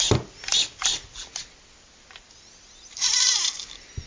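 A few sharp clicks in the first second as the Traxxas TRX-4M micro crawler is handled and switched on, then about three seconds in a brief pitched sound whose pitch bends downward as it powers up.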